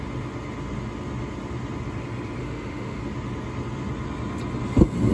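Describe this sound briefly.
Gas furnace running through ignition: a steady hum of the draft inducer while the hot surface igniter heats.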